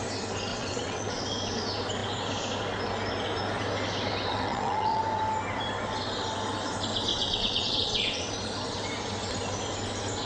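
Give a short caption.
Forest ambience: small songbirds chirping and trilling on and off over a steady background hiss with a low hum beneath.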